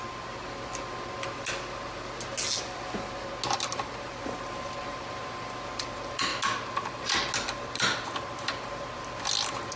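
Irregular sharp metal clicks and taps of a hand wrench being worked on the 13 mm bolts of a 4L60E transmission's valve body, with a quick run of clicks about six to seven and a half seconds in. A faint steady hum runs underneath.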